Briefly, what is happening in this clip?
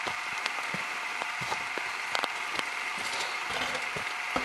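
Steady rain hissing in a forest, with frequent irregular sharp ticks and cracks.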